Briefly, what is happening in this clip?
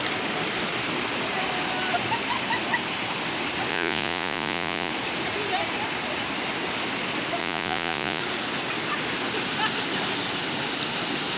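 Rain-swollen water pouring over a concrete check dam's spillway and churning at its foot: a loud, steady rush of falling water.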